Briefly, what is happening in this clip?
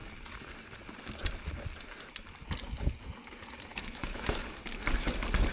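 Mountain bike riding down a rough singletrack trail: tyres rolling on dirt while the bike clatters and knocks irregularly over roots and rocks.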